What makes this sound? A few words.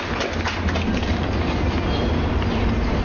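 applause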